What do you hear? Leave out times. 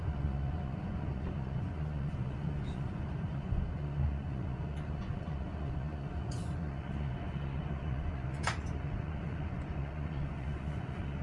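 Running noise inside a Kintetsu Ise-Shima Liner (23000 series) limited-express car on the move: a steady low rumble from the wheels and track, with a few scattered clicks.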